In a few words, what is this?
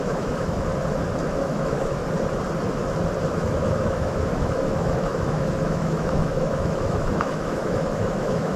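room tone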